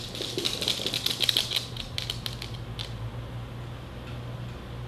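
A miniature dachshund's claws clicking on a hard floor as it walks: a rapid patter of light ticks that stops about three seconds in, over a steady low hum.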